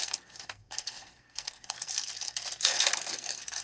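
Trading card packs and cards handled on a table: irregular crinkling of pack wrappers with quick clicks, loudest at the start and again around three seconds in.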